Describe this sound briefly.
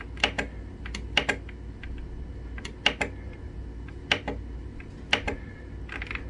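Sharp clicks at irregular intervals from the rotary knob and push button of a 3D-printer LCD controller as its menus are scrolled.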